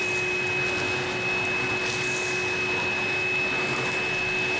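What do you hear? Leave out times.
Henry Cordless battery vacuum cleaner running steadily with a constant motor whine over the rush of suction, with scattered crackles as dirt is sucked up through the floor tool and hose.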